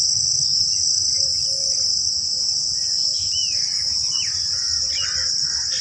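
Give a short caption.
A continuous high-pitched insect chorus of crickets chirring.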